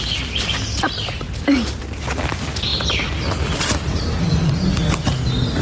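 A fabric pet-carrier backpack being closed by hand: a zipper drawn in short pulls, with rustling fabric and a few small clicks.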